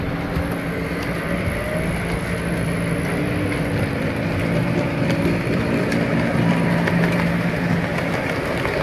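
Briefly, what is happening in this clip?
HO-scale model train rolling along layout track: a steady hum and rumble of the locomotive and wheels over the rails, with faint background room noise.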